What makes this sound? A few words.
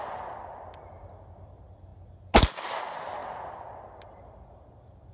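pistol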